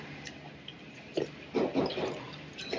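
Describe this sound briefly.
Eating sounds at a table: a spoon clinking against a bowl and soup being scooped and sipped.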